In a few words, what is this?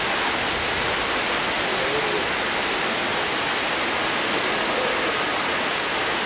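rain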